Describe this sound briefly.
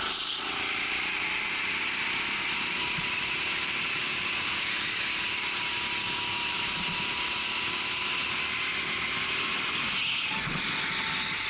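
Rental go-kart engine running hard, its pitch slowly rising and falling with the throttle under a steady rushing noise.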